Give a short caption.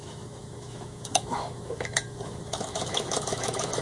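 1923 Singer Model 66 sewing machine, turned by hand crank, stitching through six layers of denim.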